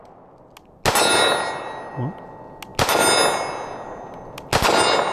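Three 9mm shots from a Smith & Wesson SD9 2.0 pistol, about two seconds apart. Each is followed at once by the clang of a steel target ringing out from a hit.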